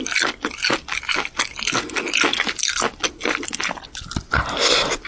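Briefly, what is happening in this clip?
Close-miked chewing of abalone: a steady stream of small clicking, crunching mouth sounds with a few short pauses.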